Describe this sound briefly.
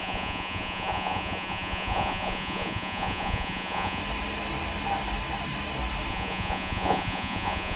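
Original Prusa i3 3D printer printing: a steady hum, likely its cooling fans, with short irregular chirps from the stepper motors as the print head moves.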